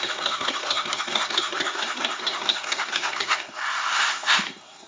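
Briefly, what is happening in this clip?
Alcohol-fired miniature model steam engine running fast: a rapid, even mechanical beat from the piston and valve gear over a steady steam hiss.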